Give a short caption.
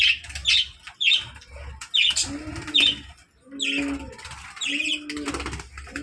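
Pet budgerigars chirping and chattering throughout in quick, short high calls.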